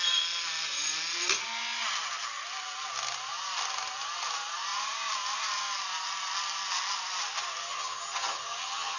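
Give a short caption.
Handheld rotary tool running a small wire brush against rusty steel: a steady high motor whine with the scratchy hiss of the bristles on metal.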